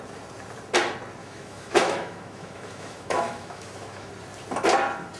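Kitchen items being knocked and set down on a worktop: four separate sharp knocks with a brief ring, about a second or so apart.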